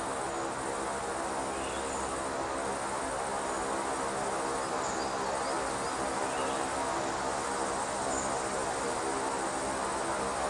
Utena, Lithuania, natural drone
some metallic gate guarding the road to the arboretum. I placed two micro mics into the tubes of the gates and...there was drone.